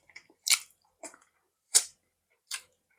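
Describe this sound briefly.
Close-miked mouth sounds of eating oven-baked pork rib meat.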